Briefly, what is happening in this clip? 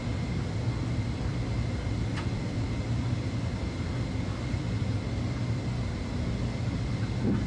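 Steady low hum and rumble of a hot tub's pump and jets running.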